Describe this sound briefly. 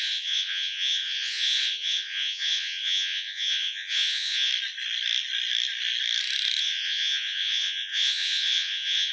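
Dense night chorus of many frogs calling at once: a continuous, high-pitched wall of rapidly pulsing calls, with a few faint lower croaks now and then.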